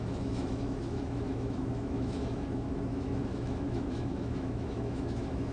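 Steady low mechanical hum, like a fan or motor running in a small room, with a few faint ticks.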